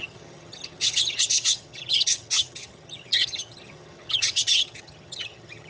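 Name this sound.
budgerigar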